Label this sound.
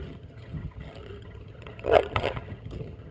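paintball gun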